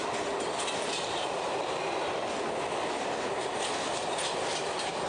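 Freight train of covered paper-transport wagons rolling past at speed: a steady, loud rumble of steel wheels on rail, with scattered clicks and rattles.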